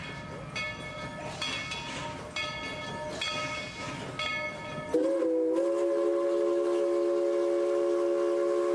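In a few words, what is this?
steam whistle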